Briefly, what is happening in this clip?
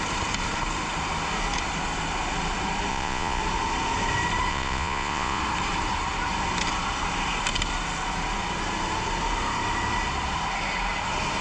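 Onboard sound of a rental go-kart driven at racing pace.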